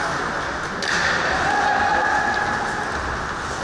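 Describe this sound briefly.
Ice hockey game in an indoor rink: steady arena noise of play on the ice.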